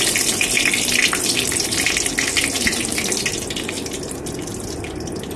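Whole spices (dried red chillies, bay leaves, cinnamon and cardamom) sizzling and crackling in hot oil in a wok, the tempering for dal. The sizzle gradually dies down.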